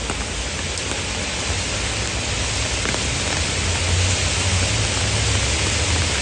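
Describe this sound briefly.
Rain falling on a river's surface: a steady hiss with scattered faint ticks of single drops, slowly getting louder.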